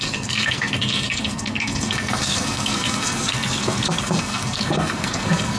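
Chicken feet deep-frying in a pot of hot oil: a steady hissing sizzle full of small crackles, busiest just after the batch goes in, with a few louder spitting pops about three and a half to four and a half seconds in.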